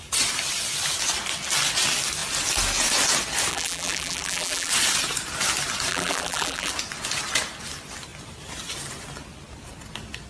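Paper burger wrapper crinkling and rustling as it is pulled open by hand, a dense crackle starting just after the beginning and lasting about seven seconds, then thinning to a few faint crinkles.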